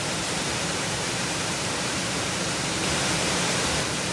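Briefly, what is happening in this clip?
Steady rush of water from a fast stream tumbling over rocks.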